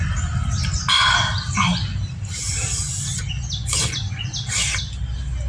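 A person repeatedly sucking air in through the teeth in short hissing breaths to cool a mouth burning from spicy food, while birds chirp.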